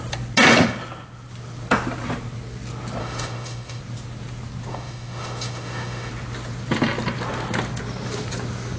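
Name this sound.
bucket of ingots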